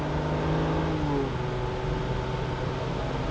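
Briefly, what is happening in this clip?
2005 Aston Martin DB9's V12 engine, heard from inside the cabin, accelerating hard from about 20 to 70 mph.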